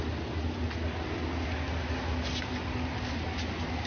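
A vehicle's engine running steadily, a low hum with a few short clicks over it.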